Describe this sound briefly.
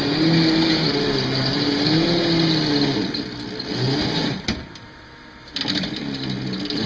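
Homemade battery-electric bulldozer's motor whining as it drives and pushes through a dirt pile, its pitch rising and falling with the load.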